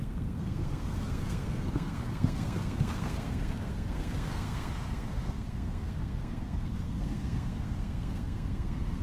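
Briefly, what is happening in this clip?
Ocean waves breaking and washing over shoreline rocks, with heavy wind rumble on the microphone.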